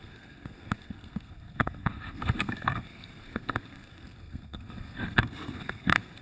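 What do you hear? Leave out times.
Snowboard edges scraping and hissing over packed snow during a descent, swelling and fading with each turn.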